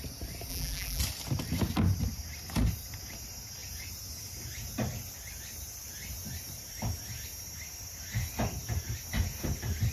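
A few sharp knocks, one to two and a half seconds in, the last the loudest, then a run of soft, quick taps near the end, over a faint steady high whine.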